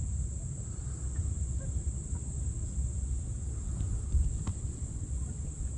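Singing insects, a continuous high-pitched drone from the autumn grass, over a low wind rumble on the microphone. A single click sounds a little past the middle.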